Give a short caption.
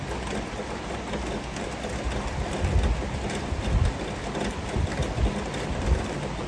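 Heavy rain falling steadily, an even hiss throughout.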